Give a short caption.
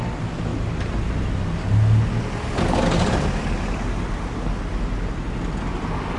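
Road traffic driving past: a box truck, a minibus van and cars going by one after another, their engines humming, with several passes swelling up and fading.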